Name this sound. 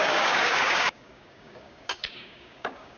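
applause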